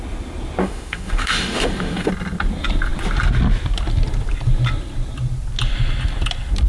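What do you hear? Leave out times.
Small metallic clicks, clinks and rattles of a replacement ignition coil, its wire terminals and the cap hardware being handled and pushed into place in an HEI distributor cap.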